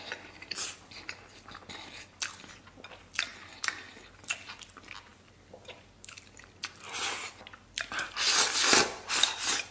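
Close-miked chewing of rice mixed with braised pig-trotter sauce, with sharp clicks of chopsticks against a ceramic bowl. Near the end the sound grows louder for a couple of seconds as rice is shovelled from the bowl's rim into the mouth.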